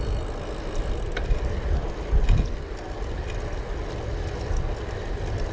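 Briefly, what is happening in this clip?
Wind buffeting the microphone of a camera on a moving bicycle, coming in irregular low gusts over a steady hum of riding.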